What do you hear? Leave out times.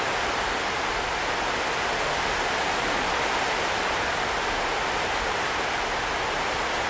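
Steady hiss-like noise, even and unbroken, with no speech or other distinct events.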